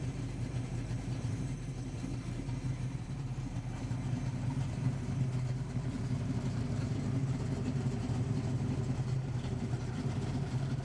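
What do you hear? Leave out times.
1973 Plymouth Barracuda's V8 engine idling steadily.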